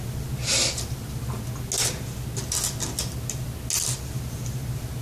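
Hands working in hair with a soft rustle about a second in, then a few light sharp clicks, the last the loudest, as bobby pins are handled and pushed in to fix stray hairs.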